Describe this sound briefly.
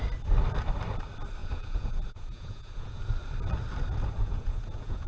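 Wind buffeting a chest-mounted action camera's microphone: a low rumble that rises and falls, with light rustling over it.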